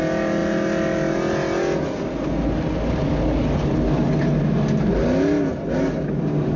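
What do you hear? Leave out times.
Dirt-track super stock race truck's engine heard from inside the cab, revving up and falling back over and over as the throttle is lifted and reapplied.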